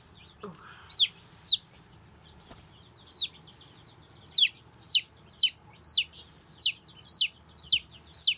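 Baby chick peeping: high, short, piercing peeps, a few scattered at first, then a steady run of about two a second from halfway through. These are the loud repeated distress calls of an injured chick being held.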